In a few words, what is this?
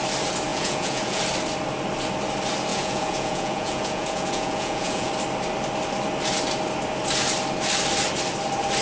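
plastic bag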